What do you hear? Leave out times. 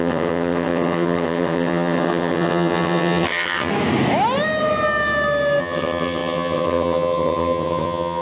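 Fire truck sirens.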